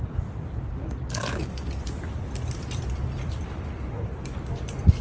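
Light clicks and rattles of belay gear as rope is paid out to a lead climber, with a brief rustle about a second in and a single sharp thump near the end.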